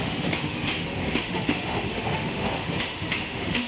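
Eastern Railway suburban EMU local train rolling slowly along a station platform: a steady rumble with clicks repeating every third to half second as the wheels run over the rail joints.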